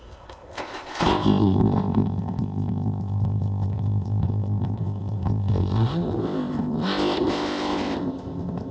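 1997 C5 Corvette's LS1 V8 starting about a second in and idling, then revved twice, the pitch rising and falling each time, before it settles back to idle.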